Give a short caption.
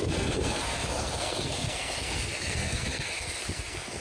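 Fountain water splashing steadily into its pool, with wind buffeting the microphone in irregular low gusts.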